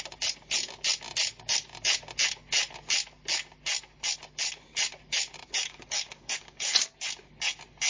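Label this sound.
ratchet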